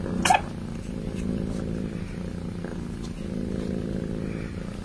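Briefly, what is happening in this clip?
A Turkish Angora cat purring softly and steadily.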